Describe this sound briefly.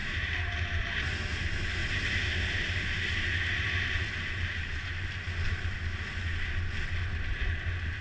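Steady wind rush and rumble on a bike-mounted camera's microphone while a mountain bike rolls along pavement, with a constant higher hiss of tyre and air noise.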